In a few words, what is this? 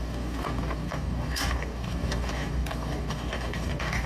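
cardboard box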